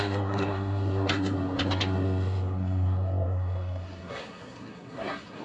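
Power drill driving a screw into wooden framing: its motor runs steadily for about four seconds, then stops, followed by a couple of light knocks.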